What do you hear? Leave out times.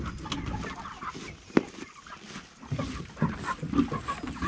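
Meat chickens clucking and calling in a busy commotion as they are caught from a pasture pen and loaded into plastic poultry crates, with sharp knocks from crate handling.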